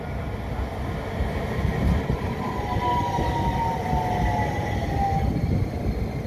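Tram pulling in along the platform: a steady low rumble of wheels on rail, with a whine that slides down in pitch from about two and a half seconds in as it slows for the stop.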